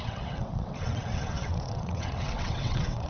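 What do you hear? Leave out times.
Wind rumbling steadily on the camera microphone, with a steady high hiss above it.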